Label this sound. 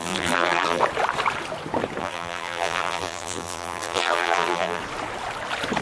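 canoe paddle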